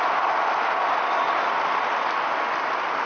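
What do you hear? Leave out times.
A large arena crowd cheering and applauding.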